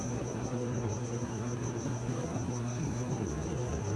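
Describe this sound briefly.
Steady ambient background: a constant low hum with a cricket chirping in a high, rapid, even pulse throughout.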